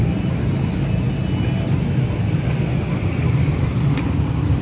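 Four-stroke auto-rickshaw engine idling with a steady low rumble.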